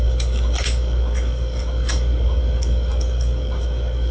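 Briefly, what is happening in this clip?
Small clicks and paper rustles of glue dots being peeled off their roll and pressed onto cardstock cutouts by hand.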